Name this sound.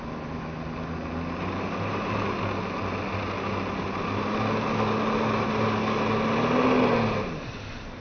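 jet ski engine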